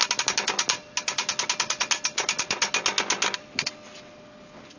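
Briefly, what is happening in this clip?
A hand ratchet wrench clicking rapidly in three long bursts, with shorter runs between them.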